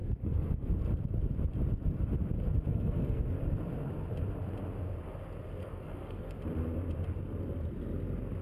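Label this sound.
diesel engine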